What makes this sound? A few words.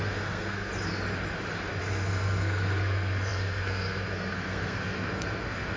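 ambient drone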